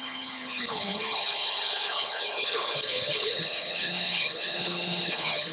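Angle grinder cutting metal. Its whine dips in pitch several times as the disc bites and recovers in between.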